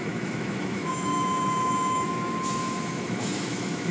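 Automatic tunnel car wash running: hanging cloth strips sweeping over a car amid water spray and steady machinery noise. A thin, steady high squeal sounds from about a second in until about three seconds in.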